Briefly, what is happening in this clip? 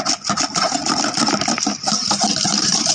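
Wire balloon whisk beating egg whites into whipped cream by hand in a metal bowl: the wires clatter against the bowl in a rapid, steady rhythm of clicks.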